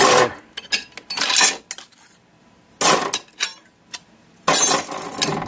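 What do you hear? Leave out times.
Thin steel clutch discs of a Ford Model T transmission clinking and clattering as they are pried out of the clutch drum and set down.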